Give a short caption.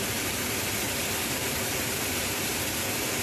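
Onions, tomatoes and spices frying in a pan and being stirred with a spatula: a steady sizzle and hiss, with now and then a sharp knock of the spatula against the pan.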